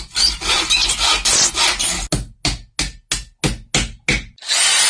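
Rasping strokes of a hand tool on wood, quick and irregular at first, then an even run of about four strokes a second. About a second before the end they give way to a steady hiss.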